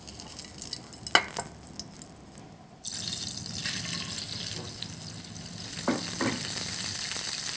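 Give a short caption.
Margarine sizzling in a non-stick frying pan as a hot dog bun toasts in it. After a cut comes louder, crackling frying as shrimp cook in the hot fat.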